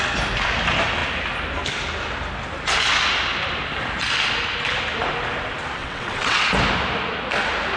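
Sounds of a hockey game in play: a series of sharp knocks and thuds about once a second, with a scraping hiss after several of them.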